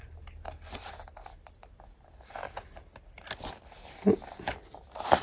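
Pages of a paper album photobook being turned by hand: light paper rustles and crinkles, busier in the second half, ending in a louder swish of a page. A brief low hum comes about four seconds in.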